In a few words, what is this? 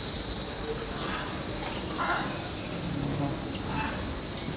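insects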